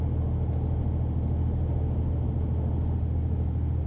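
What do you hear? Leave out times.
VDL Bova Futura coach at cruising speed, heard from inside the passenger cabin: a steady, deep engine drone mixed with road and tyre noise.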